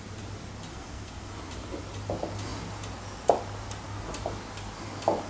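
Footsteps on a tiled floor, soft thuds about once a second, over a steady low hum.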